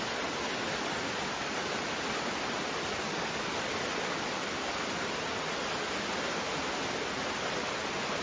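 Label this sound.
waterfall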